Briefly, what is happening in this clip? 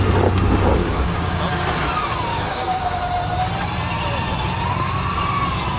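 Ram 1500's Hemi V8 engine working at low speed as the truck crawls over rocks, its revs rising and falling. A whine glides slowly up and down in pitch over the engine.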